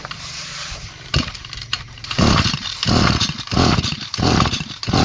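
Recoil starter on a two-stroke brush cutter engine pulled hard and fast, about five pulls in the second half, roughly three every two seconds. The engine does not catch; the owner says he has over-primed it.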